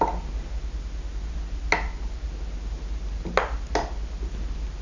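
Four brief, faint clicks and blips, the last two close together, from an Eachine TX16S radio transmitter being switched off and back on at its power button, over a steady low hum.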